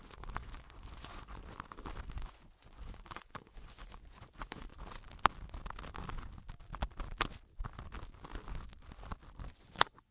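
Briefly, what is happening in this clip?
ASMR ear-scratching sounds: close, crackly scratching and rubbing on the microphone, a dense run of small scrapes and clicks.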